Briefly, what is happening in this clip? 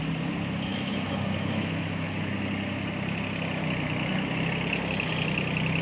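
Kubota B1502 compact tractor's small diesel engine running steadily at idle.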